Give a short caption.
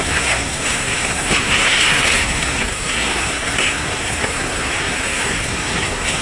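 Waterfront ambience at a harbour: a steady hiss of water and distant background noise that swells now and then, with a faint steady high-pitched tone above it.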